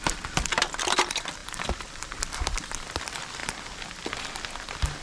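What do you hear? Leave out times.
Ice axe and crampon points scraping, tapping and biting into waterfall ice while traversing, with small ice chips crackling. A run of many small clicks.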